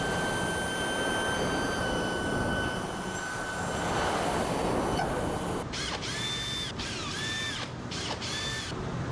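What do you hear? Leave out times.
CNC router spindle milling an aluminium plate: a steady whine over harsh cutting noise.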